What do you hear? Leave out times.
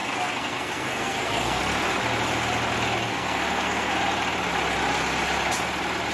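Heavy vehicle engine running steadily, its low hum shifting in pitch now and then.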